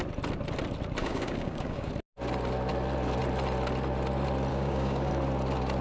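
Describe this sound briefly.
LML NV scooter's two-stroke single-cylinder engine running under way on a rough dirt track, with frequent rattles and knocks from the bumps.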